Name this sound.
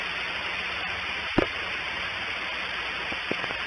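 microphone hiss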